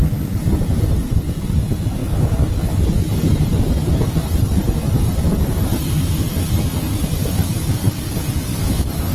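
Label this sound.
jet engine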